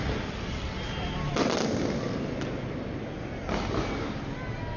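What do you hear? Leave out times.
Aerial fireworks bursting overhead.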